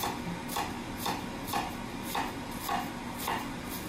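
Kitchen knife tapping down through a red onion onto a wooden cutting board, quiet regular knocks about twice a second. The tip is making small notches in the onion without cutting past its side, so it holds together for dicing.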